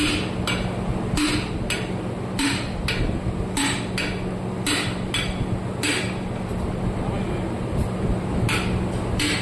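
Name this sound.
hammer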